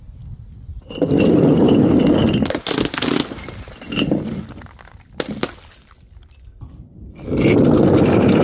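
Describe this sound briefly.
Glass bottles shattering.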